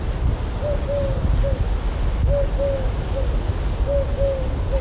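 A dove cooing, a three-note phrase repeated about every one and a half seconds, over a low background rumble.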